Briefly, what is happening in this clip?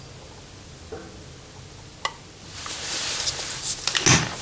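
An electric kettle heating an engine-oil sample to 100°C clicks off sharply.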